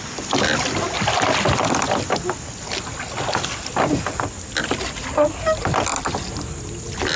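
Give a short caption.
A rowboat being rowed on a river: oars dipping, splashing and knocking in irregular strokes over a steady outdoor hiss.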